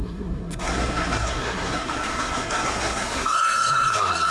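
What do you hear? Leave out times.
Loud rushing road and wind noise from a vehicle driving at speed.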